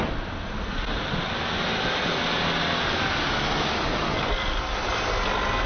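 Compact tractor's diesel engine running steadily under load while it back-drags snow with its plow, with a click near the start.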